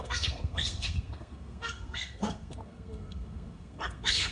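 A string of short, high-pitched animal squeaks and chirps, with a louder burst of them near the end.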